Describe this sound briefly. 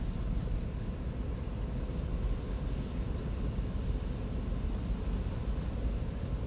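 Steady car cabin noise: engine and tyres rumbling on a wet road while driving.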